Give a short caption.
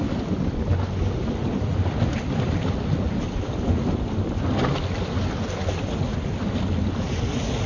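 Wind buffeting the microphone over a steady wash of water, with a few brief louder swells.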